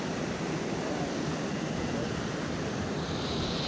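Steady rushing of water from a spillway outflow. A higher hiss joins it about three seconds in.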